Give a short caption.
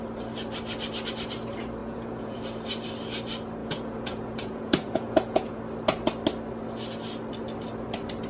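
Cake flour being sifted through a small metal sieve.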